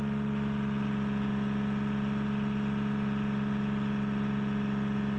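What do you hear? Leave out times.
Detroit Diesel 3-53 three-cylinder two-stroke diesel engine running.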